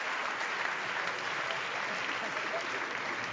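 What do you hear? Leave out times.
Theatre audience applauding, a steady, even clatter of clapping that holds at one level throughout.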